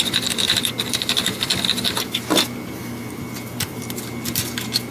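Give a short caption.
Steel strings of a Telecaster-style guitar being unwound and pulled off the tuner posts by hand.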